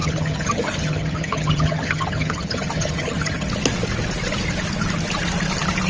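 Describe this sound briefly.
Shallow rocky stream trickling, a steady watery hiss. A few sharp clicks break in.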